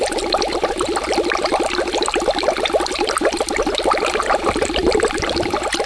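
Water bubbling continuously, a dense stream of small bubbles in quick succession.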